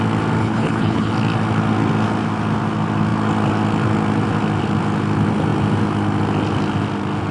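Honda Super Cub C125's single-cylinder engine running steadily at cruising speed, with a steady rush of wind over it.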